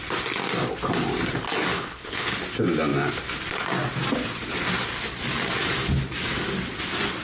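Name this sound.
plastic wrap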